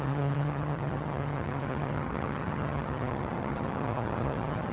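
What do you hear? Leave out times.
City street ambience: a steady wash of traffic noise.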